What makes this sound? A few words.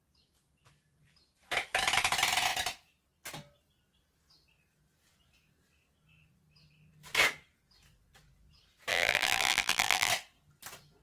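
adhesive tape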